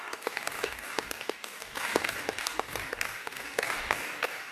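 Spectators clapping: many separate sharp claps in an uneven patter over a steady hiss of crowd noise.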